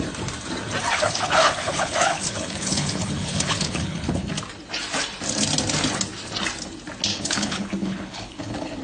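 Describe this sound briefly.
Water running from a kitchen tap onto a glove in a stainless steel sink, splashing and clattering as the glove is wetted.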